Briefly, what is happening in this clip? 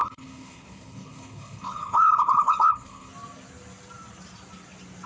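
Zebra dove (perkutut) cooing.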